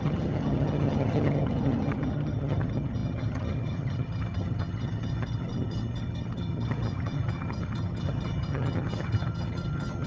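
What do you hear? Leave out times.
Coal train at a railroad grade crossing.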